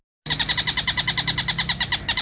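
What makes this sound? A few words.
dollarbird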